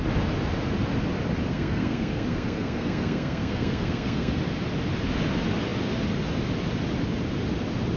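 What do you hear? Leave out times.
Ocean surf breaking and washing over a rocky shore, a continuous roar with wind buffeting the microphone.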